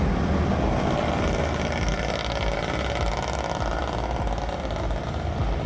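A road vehicle's engine passing by, swelling about a second in and then slowly easing off.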